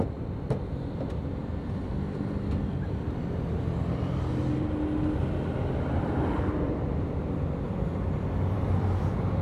Modelia Occidental, Bogotá, Colombia - Av Cali, at 11.00am
Av Cali a las onces de la mañana avenida de tràfico pesado.